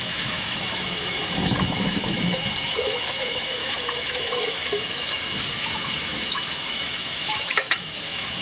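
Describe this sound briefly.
Kitchen tap running steadily into a rice cooker's inner pot and a stainless steel sink while rice is rinsed by hand.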